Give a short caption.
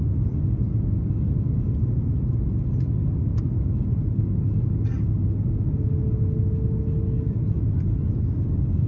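Airbus A330-300 cabin noise in flight: the steady deep rumble of the engines and airflow heard from a passenger seat, even and unchanging.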